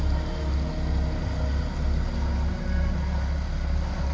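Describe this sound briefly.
Motor boat's engine running with a steady, evenly pulsing low throb.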